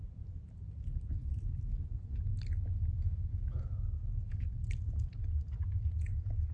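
Close-up chewing of a dried fruit snack, with small mouth clicks every second or so over a steady low hum.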